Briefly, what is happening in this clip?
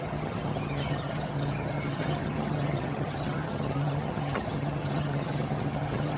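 Outdoor city street ambience.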